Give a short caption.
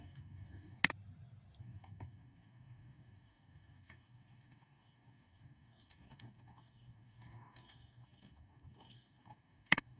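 Typing on a computer keyboard.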